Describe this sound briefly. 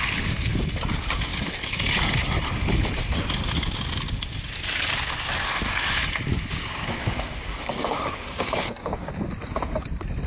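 Wind buffeting a helmet-mounted action camera's microphone as a Canyon Torque mountain bike descends a downhill trail, with tyres rolling over gravel and dirt and the bike clattering over bumps.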